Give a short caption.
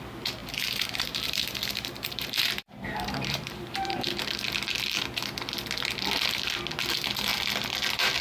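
A clear plastic lollipop wrapper being crinkled and peeled off a hard candy lollipop by hand.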